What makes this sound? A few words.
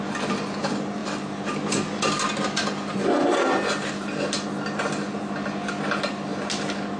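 metal parts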